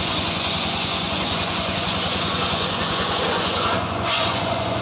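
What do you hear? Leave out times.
Homemade engine-driven circular sawmill running steadily.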